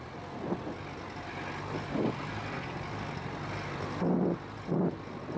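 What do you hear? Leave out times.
Car driving along a rutted dirt track: steady engine and tyre noise.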